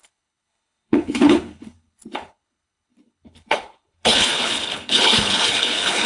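A few clunks of the steel jar and lid being fitted on a Preethi mixer grinder. About three and a half seconds in, the motor starts and runs loudly, grinding spices, small onions and ginger-garlic paste into a fine paste.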